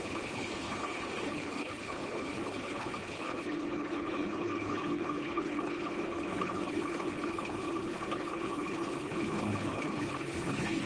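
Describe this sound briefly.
Wood lathe motor running steadily with a small cherry bowl spinning on it, while a cloth pad is held against the turning wood to sand and finish it.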